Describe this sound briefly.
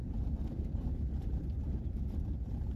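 Steady low rumble of a vehicle driving over a cobblestone street: engine and tyre noise over the stones, with many small rattles.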